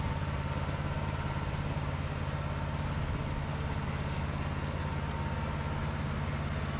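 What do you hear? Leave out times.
Engine of an MT8-070 Mini small tractor running steadily at an even speed, hauling a plough through the soil.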